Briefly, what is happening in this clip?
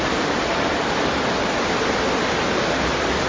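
Steady wash of splashing water in an indoor swimming pool as swimmers race front crawl along the lanes.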